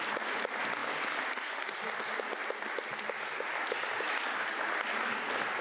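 Audience applauding: steady, dense clapping that cuts in abruptly.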